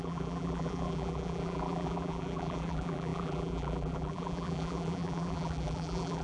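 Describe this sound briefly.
Motorcycle engine running under way, its note rising and falling.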